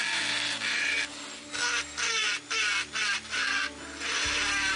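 Electric mini grinder's flexible-shaft handpiece with a wood-carving burr cutting into a wooden relief panel: a rasping grind that comes in short repeated strokes.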